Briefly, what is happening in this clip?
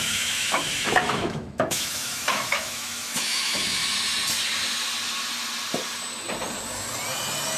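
GH-Tec Challenge 2000 CNC wood copying lathe working a wooden blank.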